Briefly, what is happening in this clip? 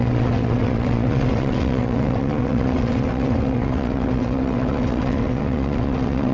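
Rear-mounted diesel engine of an Alexander ALX400 double-decker bus, heard from the back seats of the lower deck, with a steady engine roar while under way.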